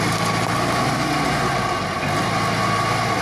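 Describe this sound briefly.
Willys jeep engine running under load as the jeep drives up a sandy slope.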